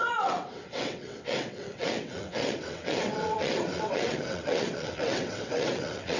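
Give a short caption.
A circle of men chanting Sufi dhikr together as a rhythmic, rasping breath from the chest (the 'imara' of a hadra), a steady sawing-like pulse.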